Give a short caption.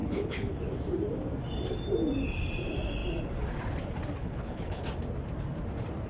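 Lahore tippler pigeons cooing softly and continuously.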